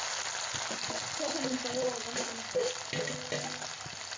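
Small whole fish sizzling as they deep-fry in hot oil in a metal pan, with a slotted spoon stirring them and clicking against the pan. The sizzle eases off a little near the end.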